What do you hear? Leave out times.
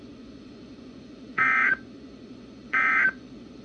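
NOAA Weather Radio SAME end-of-message code played through a weather radio's speaker.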